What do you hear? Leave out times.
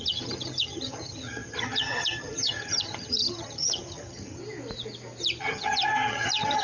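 Day-old Rhode Island Red chicks peeping.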